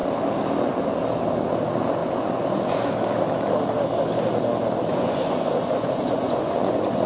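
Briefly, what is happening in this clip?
Aircraft engines running steadily.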